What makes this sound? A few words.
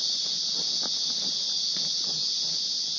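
insects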